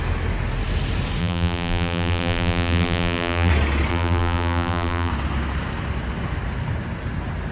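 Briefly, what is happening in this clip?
Road traffic at a city junction: a motor vehicle passes close.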